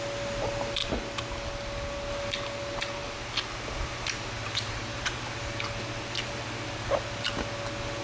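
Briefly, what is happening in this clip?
Close-up crunching and chewing of crispy roast pork belly crackling (lechon liempo): sharp, irregular crunches as it is bitten and chewed.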